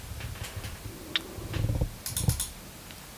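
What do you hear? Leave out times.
Computer mouse buttons clicking in quick double-clicks.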